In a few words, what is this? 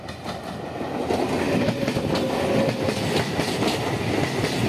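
train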